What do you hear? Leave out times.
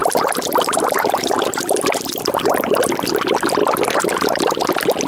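Water splashing and bubbling steadily: a dense stream of small liquid plops and splashes, swelling and easing now and then.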